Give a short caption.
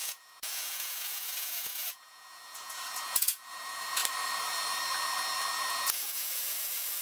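MIG welder arc on steel plate: a steady hiss with frying crackle.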